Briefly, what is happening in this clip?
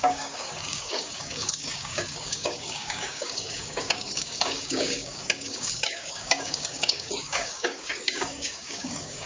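Whole shallots dropped into hot oil in a clay pot, sizzling.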